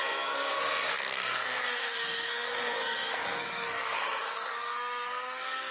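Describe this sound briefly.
Align T-Rex 700 radio-controlled helicopter flying aerobatic manoeuvres: the drivetrain and rotor blades whine in a pitch that keeps rising and falling as the load changes.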